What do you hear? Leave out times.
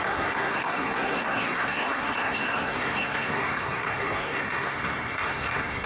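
Crowd applauding in a reverberant church hall.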